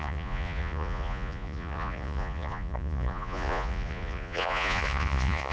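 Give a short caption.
Wind rumbling on the microphone over small water noises at the shoreline.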